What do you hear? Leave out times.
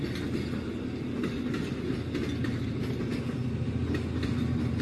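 Passenger train horn sounding repeatedly as the train pulls out.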